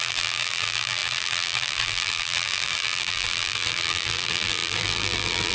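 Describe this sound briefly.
Pieces of pindang mackerel sizzling in hot oil in a wok.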